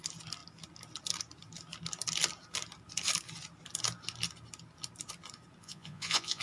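Clear plastic sleeve around a smartphone battery crinkling faintly as fingers handle it, in irregular light clicks and crackles.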